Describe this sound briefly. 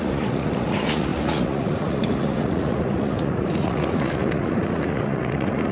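Steady wind rushing over the microphone.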